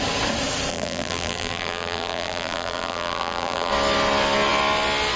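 A motor running steadily with a pitched hum over a noisy whirr, its tone shifting and growing louder about one and a half seconds in.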